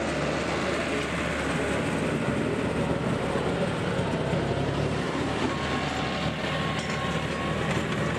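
Diesel farm tractors driving past at close range while grooming a dirt pull track: engines running steadily as the first tractor drags a leveling box over the dirt, with a second tractor passing close behind it.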